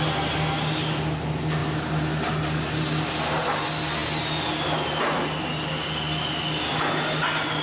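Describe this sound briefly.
Steady machine hum in a steel fabrication shop with a high whine that drifts up and down, and a few short clanks of steel being handled.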